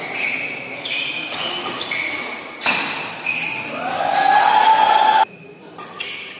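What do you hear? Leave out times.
Badminton rally: sharp racket strikes on the shuttlecock and short shoe squeaks on the court floor.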